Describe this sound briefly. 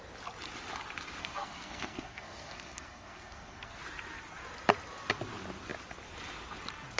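Rustling and splashing as a cast net is gathered and hauled through water hyacinth in shallow water.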